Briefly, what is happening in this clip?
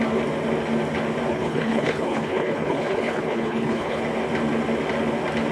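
Brushless motor driving a 3D-printed plastic planetary gearbox with no bearings and lightly greased gears, running with a steady whir and plastic gear noise.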